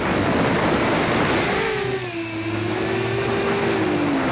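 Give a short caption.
Hubsan H501SS quadcopter's brushless motors and propellers running on a 3S 11.1 V battery, recorded from on board. The whine wavers up and down in pitch with the throttle, over a rush of air noise on the microphone.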